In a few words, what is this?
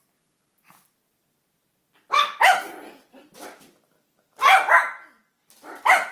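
dog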